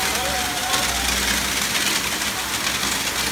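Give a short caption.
Kaolin sand-separating machine running: a steady low motor hum under a constant rushing, grinding noise of wet sand and slurry being worked.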